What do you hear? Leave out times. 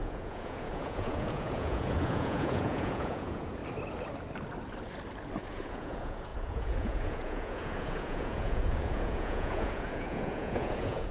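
Small surf waves washing in and out around the wader.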